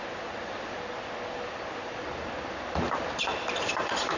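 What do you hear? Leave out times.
Celluloid-type table tennis ball bounced repeatedly on the table before a serve.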